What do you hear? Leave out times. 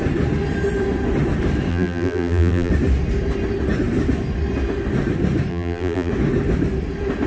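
Freight train of tank cars rolling past close by: a steady rumble of steel wheels on rail with a rhythmic clickety-clack over the rail joints, and faint wheel squeal now and then.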